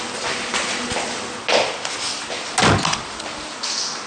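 A door being shut: a softer knock, then about a second later the loudest sound, a thud followed closely by a sharp click.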